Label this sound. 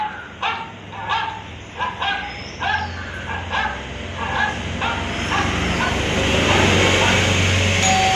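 dog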